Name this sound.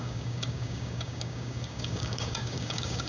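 bolts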